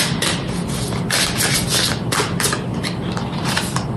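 A deck of tarot cards being shuffled by hand, passed from one hand to the other: faint, irregular soft flicks and slaps of the cards.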